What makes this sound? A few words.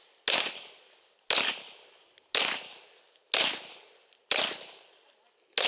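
pistol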